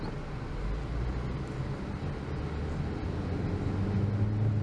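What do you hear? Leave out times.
Car cabin noise while driving: a steady low engine and road rumble that grows a little louder as the car pulls away from a stop and picks up speed.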